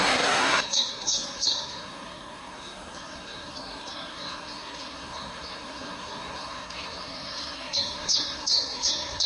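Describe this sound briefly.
A freight train of covered sliding-wall wagons, hauled by an electric locomotive, passing close by.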